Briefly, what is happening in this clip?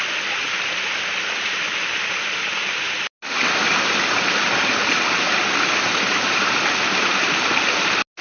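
Forest stream flowing, a steady rush of water. It is broken by four brief dropouts.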